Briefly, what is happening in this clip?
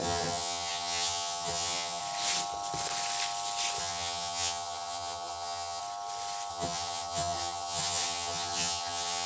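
Plastic-gloved hand mashing and mixing boiled potatoes and shredded chicken in a tray: irregular soft crinkling and squishing strokes.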